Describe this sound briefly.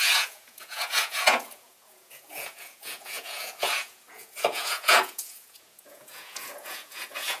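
A kitchen knife slicing raw beef on a wooden cutting board.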